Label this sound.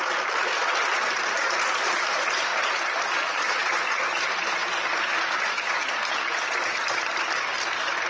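audience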